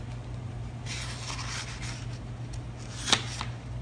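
Hand handling the paper pages of a picture book: a soft rustle of skin rubbing paper, then a single sharp tap about three seconds in, over a low steady hum.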